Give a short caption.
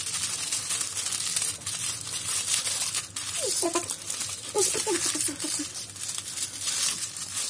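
Plastic roasting sleeve crinkling and rustling with many small crackles as it is twisted into a cord and knotted shut by hand.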